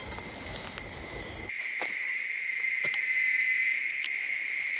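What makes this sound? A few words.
insects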